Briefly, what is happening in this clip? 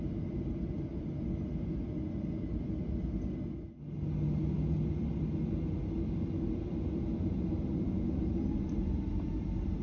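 Boeing 737 CFM56 jet engines heard from inside the cabin over the wing.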